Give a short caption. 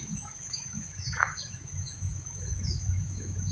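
Insects droning steadily with one high-pitched tone, over a low outdoor rumble.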